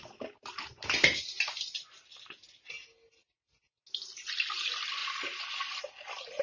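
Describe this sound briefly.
Raw water chestnuts being swished and rubbed by hand in water in a steel bowl, with irregular splashing.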